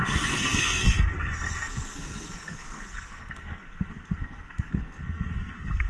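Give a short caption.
Scuba diver breathing through a regulator underwater: rushes of exhaled bubbles and the hiss of the regulator, about three slow breaths.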